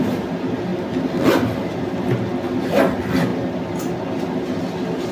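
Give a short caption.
Steady mechanical hum of a running kitchen appliance, with scattered clicks and rustles as plastic clip-lid food containers are handled and packed into a fabric insulated lunch bag.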